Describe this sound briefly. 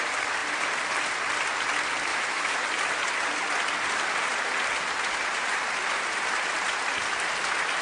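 A large audience applauding steadily: dense, even clapping at a constant level.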